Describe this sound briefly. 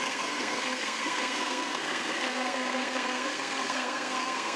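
Yard Force battery handheld mini chainsaw running steadily under load as its chain cuts through a 3x3-inch softwood post.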